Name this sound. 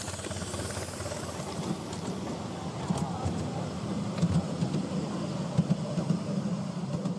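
steam locomotive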